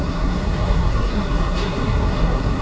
Brussels, Midi Station, Platform 17.
A family is running to catch the train.
Saint-Gilles, Belgium, 24 October 2008, 07:44